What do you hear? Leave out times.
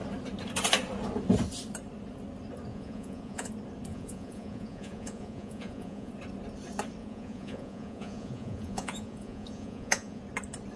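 A metal fork clinking now and then against a plate while sausages are laid around fried eggs, over a steady low hum.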